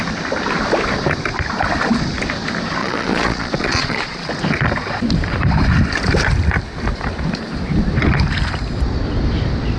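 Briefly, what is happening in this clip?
River water lapping and splashing close to the microphone.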